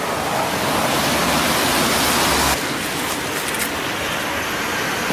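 Steady outdoor background noise, a rushing hiss with no clear single source, cutting abruptly to a slightly quieter background of the same kind about three seconds in.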